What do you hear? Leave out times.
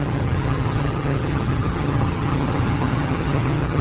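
The freshly rebuilt four-cylinder engine of a Vanderhall Venice GTS running steadily at low revs, a deep even hum with no revving, while the transmission is tried for a first short creep in the garage.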